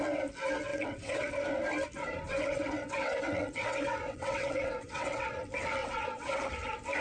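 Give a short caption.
A cow being milked by hand.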